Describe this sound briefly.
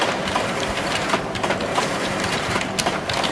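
Computer keyboards being typed on: irregular clicking and clacking of keys over a steady low hum.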